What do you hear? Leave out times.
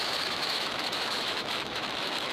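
Wind buffeting the microphone of an action camera on a moving motorcycle: a steady rushing noise with no clear engine note.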